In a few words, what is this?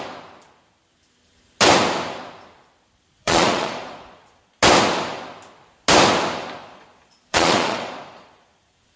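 pistol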